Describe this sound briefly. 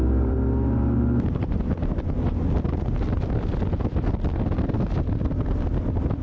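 Bass boat's outboard motor running at a steady high pitch while the boat runs at speed.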